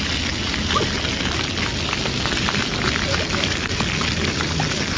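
Splash-pad floor fountain jets spraying up and falling back onto the wet tiled floor: a steady hiss of splashing water, broken by small scattered splashes.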